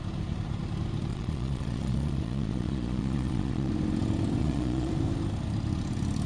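Motorcycles riding past one after another at low speed, their engines running. About halfway through, one engine's note rises in pitch as it pulls away.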